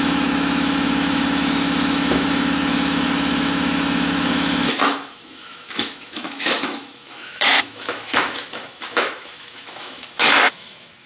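A steady mechanical hum for about five seconds that cuts off abruptly, then a hand plier stapler snapping staples through leather into a motorcycle seat pan, about seven sharp snaps spaced roughly a second apart.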